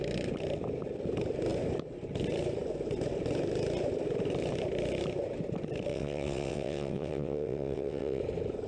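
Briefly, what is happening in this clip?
Go-kart's small engine with a loud aftermarket exhaust running hard while riding, its pitch rising and falling with the throttle.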